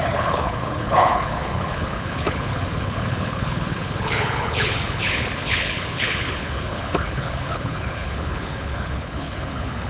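Steady low outdoor rumble, like distant traffic, with a knock about half a second in and a quick run of four or five short notes around the middle.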